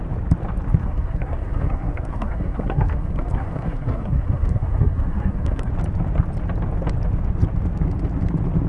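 Steady rain on a window with a low rumble, mixed with a fireplace crackling in frequent, irregular sharp pops and snaps.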